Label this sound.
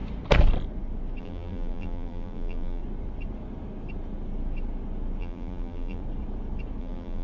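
car door chime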